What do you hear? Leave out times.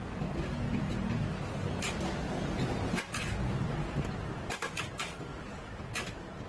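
Metal spatula clinking and scraping against a large steel wok as fried rice is scooped out and portioned onto plates: about a dozen sharp, irregular clinks over a steady low rumble.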